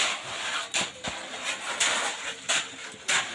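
Shovels scraping and turning a wet gravel-and-cement concrete mix being mixed by hand on the ground, a gritty scrape about every two-thirds of a second.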